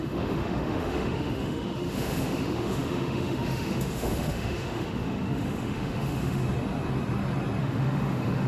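New York City subway 5 train pulling into the station alongside the platform. It makes a steady rumble of wheels on rail, with a faint high squeal through the middle, and a low hum grows louder near the end as it slows.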